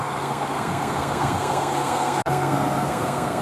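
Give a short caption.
Case IH Quadtrac 620 tracked tractor's diesel engine running steadily under load while pulling a Horsch Tiger disc cultivator through stubble, with the rushing noise of the working gear underneath.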